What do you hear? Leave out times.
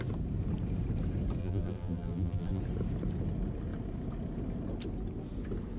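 Wind buffeting the camera microphone: a steady, loud low rumble with scattered small clicks and taps.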